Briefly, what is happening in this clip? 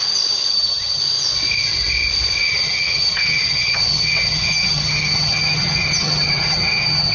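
Insects calling.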